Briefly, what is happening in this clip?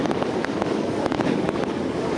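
Aerial fireworks bursting in quick succession: a steady run of sharp cracks and pops over a dense, continuous noise of the display.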